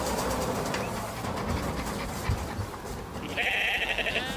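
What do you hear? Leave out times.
Two long, pitched calls.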